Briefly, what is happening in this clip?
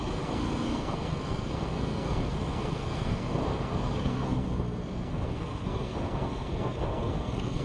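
Keller Crono 110 scooter's 110 cc engine running under way, with a steady rush of wind noise.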